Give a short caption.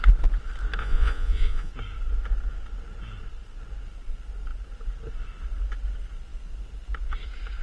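Skis scraping and chattering over packed, bumpy snow during a run, with wind buffeting the action camera's microphone as a heavy rumble.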